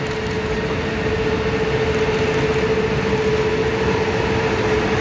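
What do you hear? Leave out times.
Vintage Swiss electric locomotive running with a steady hum and rumble.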